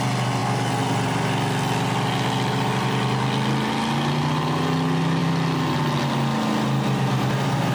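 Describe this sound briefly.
Big-block engine of a monster mud truck on tractor tires revving as it churns through mud.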